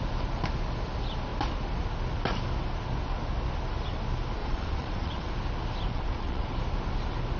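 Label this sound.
knife chopping wood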